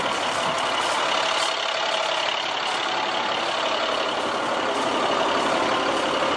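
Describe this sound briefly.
Diesel engine of an International 7500 truck idling steadily.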